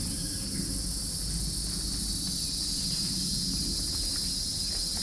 Itanhangá, Rio de Janeiro - State of Rio de Janeiro, Brazil - cicadas
zoom h4n recording cicadas at the summer